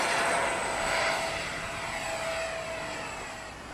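Twin 70 mm electric ducted fans of an RC F-22 model jet giving a steady high whine with air rush as the jet takes off. The sound fades as it climbs away, and the whine dies out near the end.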